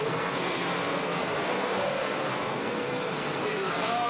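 Several dirt-track sportsman race cars running hard around the track together, a loud, steady blend of engine noise.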